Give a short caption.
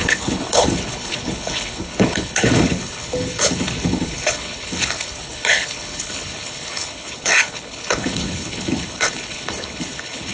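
Chicken pieces sizzling in a large metal pot as a silicone spatula stirs them.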